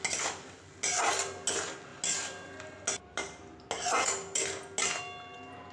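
Spatula stirring a wet masala in a metal kadai (wok), scraping and knocking against the pan about twice a second with brief metallic ringing. The strokes stop shortly before the end.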